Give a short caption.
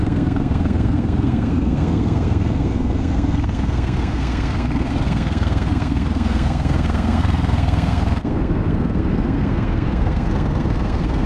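Carrier flight-deck aircraft noise in three cuts. First, steady jet-engine noise with a high whine.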